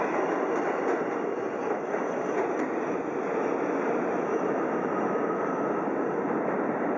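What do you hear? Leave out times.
R160A-2 subway train accelerating out of the station.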